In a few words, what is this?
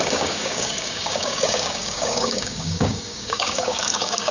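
pouring water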